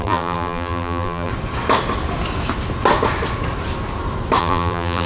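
Tennis ball struck by rackets in a rally: four sharp pops, roughly one every second and a half, each with a short echo in an indoor tennis hall. A faint steady tone runs underneath.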